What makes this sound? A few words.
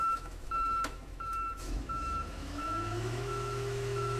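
car crusher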